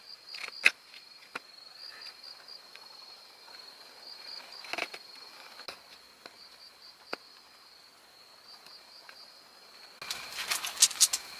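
Crickets chirping in a steady high pulsing trill, with a few scattered light taps. About ten and a half seconds in, a dog's paws start crunching on gravel close by, louder than the crickets.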